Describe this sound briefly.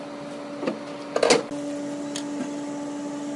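Handheld woodworking power tools running on hardwood: a steady whine.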